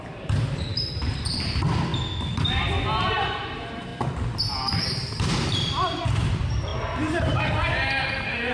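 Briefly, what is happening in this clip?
Indoor volleyball play in a large, echoing gym: repeated sharp smacks of the ball being hit and bouncing on the wooden floor, among players' calls and chatter.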